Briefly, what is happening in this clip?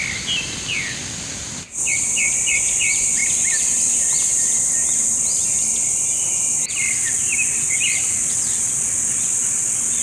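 Outdoor ambience of birds chirping again and again.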